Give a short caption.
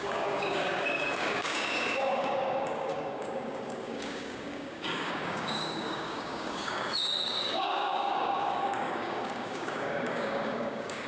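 Table tennis ball clicking off the bats and table in doubles rallies, with breaks between points.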